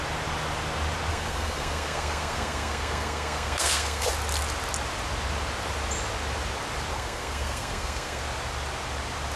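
About three and a half seconds in, a sword is swung through a water-filled bottle standing on a post. There is a sharp hit, then a second, louder crack about half a second later as water splashes off. A steady low hum and hiss run underneath.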